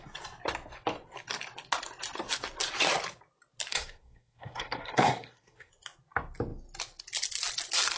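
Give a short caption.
Trading-card hobby box and foil card packs being handled and opened on a table: irregular sharp clicks, taps and rustles.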